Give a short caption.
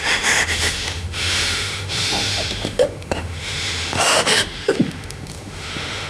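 A person's short, broken vocal sounds and breaths, about eight of them spaced irregularly.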